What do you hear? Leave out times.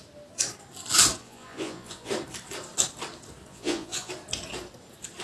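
Close-up wet chewing and lip smacks of someone eating curry and rice by hand, with squelches of fingers mixing rice and curry on the plate. Irregular short smacks throughout.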